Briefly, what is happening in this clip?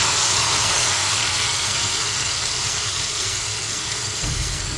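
Soaked rice hitting hot ghee in a kadhai.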